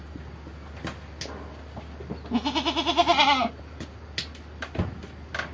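A goat bleating: one long, wavering call about two seconds in, lasting about a second, with a few light knocks of wood and tools around it.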